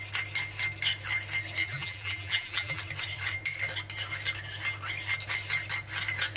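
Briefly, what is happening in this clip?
Metal spoon stirring a thick creamy sauce in a ceramic bowl, clinking against the bowl.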